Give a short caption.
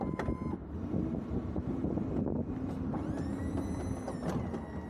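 Ford F-350 pickup's engine running as the truck plows, its pitch rising and falling with the throttle, over a steady rush of road and wind noise.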